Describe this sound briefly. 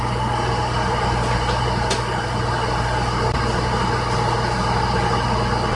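Glass electric kettle heating water: a steady rushing hiss over a low hum, with a couple of faint ticks.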